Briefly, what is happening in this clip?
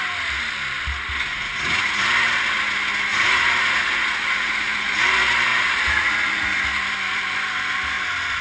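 1978 Ski-Doo Everest 440's two-stroke engine running on a cold start, its throttle blipped again and again so the revs jump and sink back.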